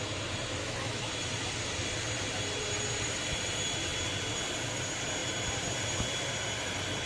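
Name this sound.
aircraft engine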